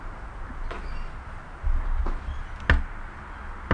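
Footsteps of someone walking into a room: a few sharp knocks and clicks, the loudest about three seconds in, over a low rumble.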